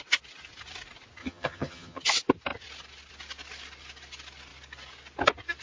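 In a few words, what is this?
brush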